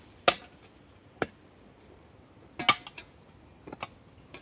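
Steel spade chopping into hard clay soil, sharp metallic strikes with pauses between them. The loudest come about half a second and one and a half seconds in, a quick double strike comes about three seconds in, and lighter knocks follow near the end.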